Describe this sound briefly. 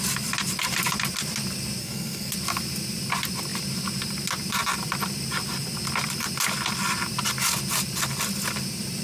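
Gas canister stove burning steadily under a frying pan, with a plastic food packet crinkling and small clicks and knocks as the food is handled.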